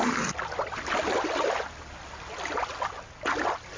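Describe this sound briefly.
Water sloshing and lapping in repeated short surges over a steady hiss.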